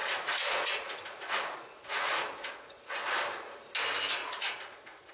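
Footsteps, about one step a second, each a short scuffing noise.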